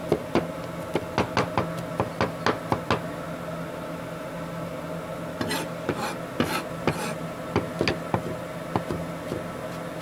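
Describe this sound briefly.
Chef's knife chopping garlic on a wooden cutting board.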